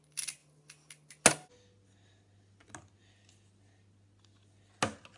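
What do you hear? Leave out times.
Plastic speed puzzles being turned: quick runs of small plastic clicks and clacks, with a few sharper knocks in between.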